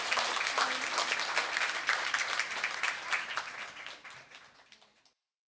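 A small audience clapping, a dense patter of hand claps that fades away and stops about five seconds in.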